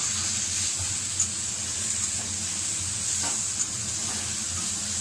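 Shredded vegetables sizzling steadily as they are stir-fried in oil in a metal kadhai, with a few light clicks as they are stirred against the pan.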